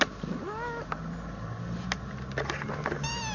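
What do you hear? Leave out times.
Kittens mewing.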